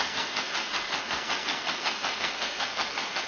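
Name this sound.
quilting machine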